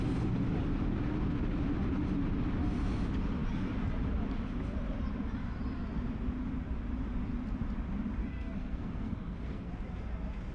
Gleisdreieck, Köln - rail triangle, field ambience
Köln, Gleisdreieck, rail triangle, field ambience, sound of tennis and soccer trainings, trains passing-by
(Sony PCM D50, Primo EM172)